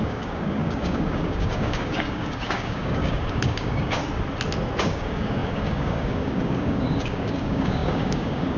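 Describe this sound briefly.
Bicycle rolling fast over rough alley pavement: steady tyre and wind noise on a bike-mounted action camera, with sharp clicks and rattles from bumps.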